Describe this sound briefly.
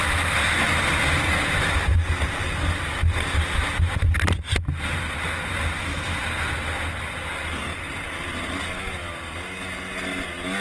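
Dirt bike engine heard through an onboard camera.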